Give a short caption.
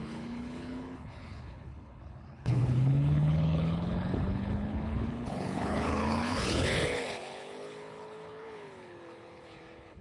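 A run of short clips of modified Mustangs and Camaros pulling away under hard acceleration, one car after another. Each engine's note climbs steeply and drops back at the gear changes, with abrupt cuts between the cars.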